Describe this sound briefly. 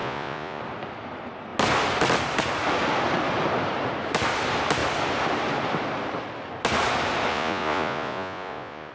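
Aerial fireworks at the closing barrage of a display.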